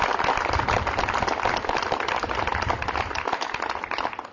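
Crowd applauding, a dense patter of many hands clapping that dies away near the end.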